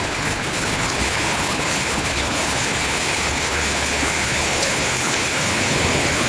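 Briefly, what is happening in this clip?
Heavy monsoon rain pouring steadily onto a flooded road.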